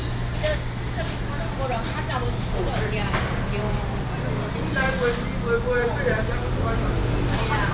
東園市場, Wanhua Dist., Taipei City - traditional market
Traditional market, traffic sound, In the alley